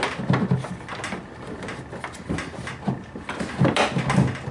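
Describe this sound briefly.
Irregular plastic clicks and knocks from an air filter housing and its ribbed intake duct being handled and seated by hand, with a few sharper, louder knocks among them.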